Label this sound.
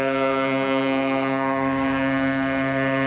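ship horn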